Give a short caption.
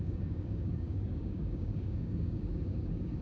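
Airbus A321 jet engines at takeoff thrust, heard from inside the passenger cabin: a loud, steady deep rumble with a faint high whine, through the takeoff and initial climb.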